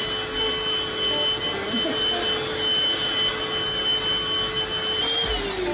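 Deerma cordless handheld vacuum cleaner running with a steady whine as it is worked over a bedsheet, then switched off near the end, its pitch falling away as the motor spins down.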